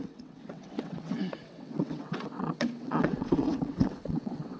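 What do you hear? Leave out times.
Footsteps on a muddy forest trail, with irregular scuffs and knocks from the kayak paddle and gear being carried.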